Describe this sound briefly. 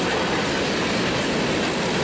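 CSX freight train passing close by.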